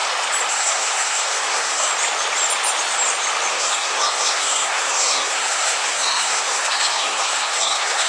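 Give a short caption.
Outdoor nature ambience.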